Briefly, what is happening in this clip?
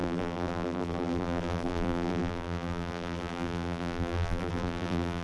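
Wind buffeting the microphone over waves and the rushing wash of outboard-powered boats running past through choppy water.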